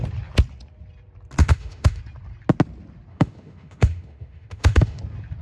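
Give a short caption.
Professional fireworks display shells firing from mortar tubes.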